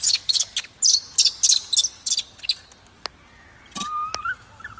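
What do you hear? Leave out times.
Baby macaque crying.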